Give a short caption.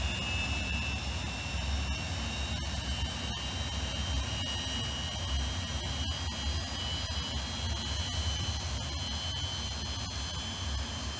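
Rolls-Royce Avon turbojet started by its cartridge starter.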